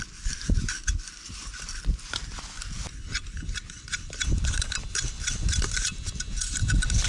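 Small clicks and scrapes of a plastic fishing-rod stand being handled and turned on its steel screw spike in the ice, coming thick and fast from about halfway. Under them a low rumble of wind on the microphone, heavier in the second half.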